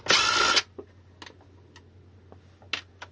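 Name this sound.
electric screwdriver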